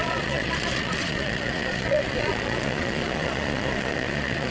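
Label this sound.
water filtration unit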